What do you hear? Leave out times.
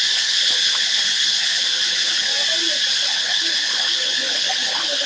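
Steady, high-pitched chorus of insects droning without a break, with faint murmuring voices and a few small clicks underneath.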